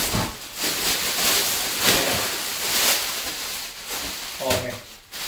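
Plastic wrapping rustling as RC model wing panels are lifted out of the box and pulled from their protective plastic bags.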